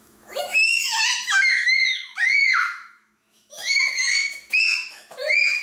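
A toddler's high-pitched excited squeals and shrieks, in two runs with a brief break about three seconds in.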